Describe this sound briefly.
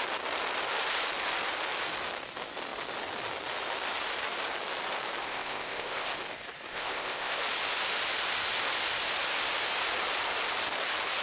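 Handheld electric stone cutter with a diamond blade cutting through a stone slab.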